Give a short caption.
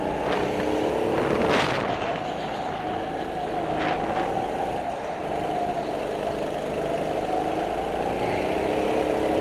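Go-kart engine heard from on board, its pitch repeatedly rising as it accelerates and falling as it eases off for corners. A few brief sharp sounds stand out over it.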